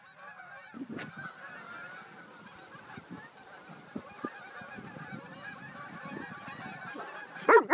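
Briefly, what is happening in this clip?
A flock of Canada geese honking.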